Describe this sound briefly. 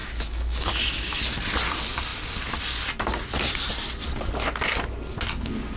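Paper sheets and blouse fabric rustling and crinkling as hands handle them, with a few small sharp ticks.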